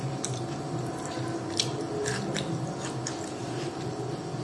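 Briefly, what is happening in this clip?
Close-miked chewing, biting and wet lip smacks of a person eating khichuri, spinach and fried potato with her fingers, heard as irregular short clicks over a steady low hum.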